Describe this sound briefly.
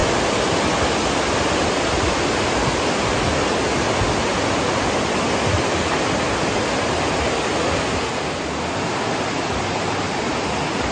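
The Aare, a fast icy alpine river, rushing through its narrow rock gorge.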